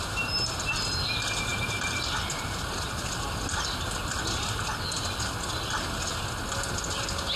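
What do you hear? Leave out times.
Steady rain with a scatter of drips and splashes, while birds chirp and whistle now and then.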